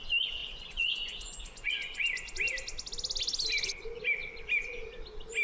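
Birds chirping outdoors: a short high call repeated about twice a second, joined by a fast, high ticking trill from about a half to three and a half seconds in.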